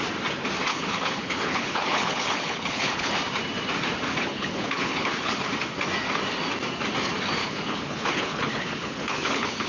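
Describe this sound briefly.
Freight cars rolling across a steel girder bridge: a steady rumble of wheels on rail with frequent clicks and clatter as the wheels pass over joints.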